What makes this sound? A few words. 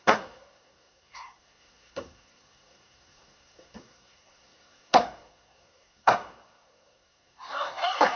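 tool strikes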